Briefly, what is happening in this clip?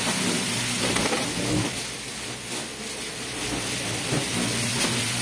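Pressure washer spraying water: a steady hiss of spray over the low, even hum of the machine's motor and pump.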